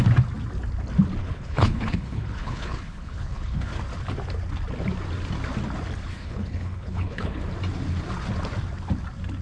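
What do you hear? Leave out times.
Waves slapping against the hull of a drifting boat, with wind on the microphone, a steady low rumble and scattered irregular knocks.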